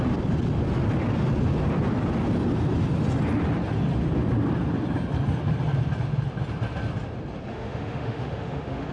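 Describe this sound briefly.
Container freight train passing close by.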